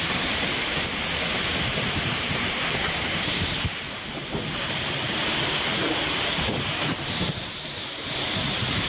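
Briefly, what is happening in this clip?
Hurricane wind and rain: a loud, steady rush of storm noise.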